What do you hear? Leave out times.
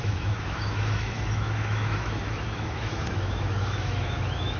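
Heavy diesel earthmoving machinery running with a steady low engine drone.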